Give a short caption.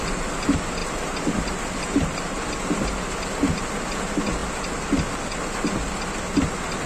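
Heavy rain pelting a car's roof and windshield, heard from inside the cabin: a steady hiss dense with sharp, irregular drop ticks, over a steady low hum.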